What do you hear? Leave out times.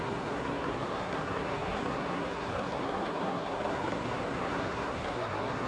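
Foam RC airplane's motor and propeller running steadily in flight, heard from a camera on the plane's nose, with airflow rushing over the microphone in one loud, unbroken noise.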